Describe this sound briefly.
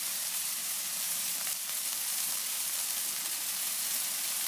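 Raw chicken strips sizzling on a hot ridged grill pan, just starting to cook.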